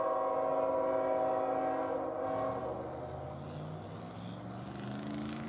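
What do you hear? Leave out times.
A CSX diesel freight locomotive sounds its multi-chime air horn for a grade crossing.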